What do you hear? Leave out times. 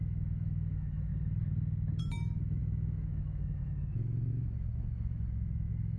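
SYM Wolf Classic 125's single-cylinder engine running under way, heard through the action cam's microphone.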